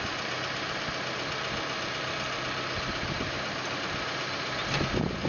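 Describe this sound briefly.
Caterpillar 415F skip loader's diesel engine running as the machine moves, with uneven knocks and surges.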